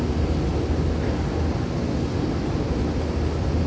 Soundscapes > Urban
Toronto Pearson Airport Ambience, 3am, Escalator, Quiet Drone - Toronto, ON